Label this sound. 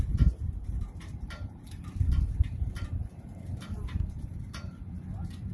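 ticking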